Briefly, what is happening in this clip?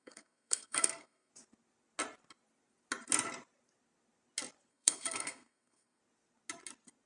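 Flush cutters snipping the excess leads of soldered through-hole capacitors on a circuit board.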